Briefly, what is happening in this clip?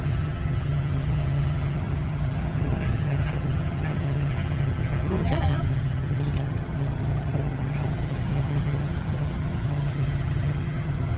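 A diesel engine running steadily at a low idle, from the mini excavator working on the canal pontoon.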